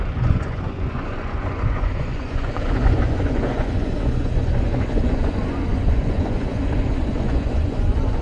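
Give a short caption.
Yeti SB165 full-suspension mountain bike riding fast down rocky dirt singletrack: tyres crunching over loose dirt and stones, with frequent small clicks and rattles from the bike, under a steady rush of wind on the microphone.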